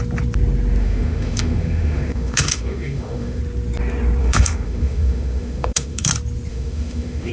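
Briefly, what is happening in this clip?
Small, irregular clicks and taps of a repair tool on an opened iPhone's board, shields and flex-cable connectors as they are pried and unclipped, with a faint steady hum underneath.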